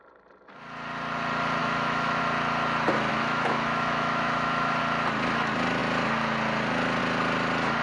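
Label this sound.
log splitter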